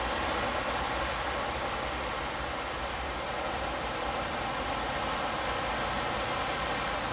Sec., Huhai Rd., Zhongshan Dist., Keelung City - On the coast
sound of the waves, Rocky, On the coast, Traffic Sound, Thunder
Zoom H2n MS+XY +Sptial Audio
Keelung City, Taiwan, 2 August 2016